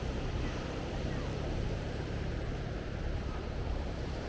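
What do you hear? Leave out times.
Steady wash of sea waves breaking on the shore.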